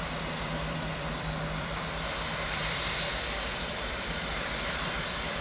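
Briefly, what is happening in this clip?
Train running past: a steady, even rush of noise.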